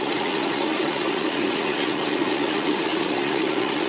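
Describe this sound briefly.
A steady low hum.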